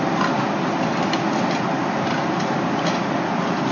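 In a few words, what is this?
ambient noise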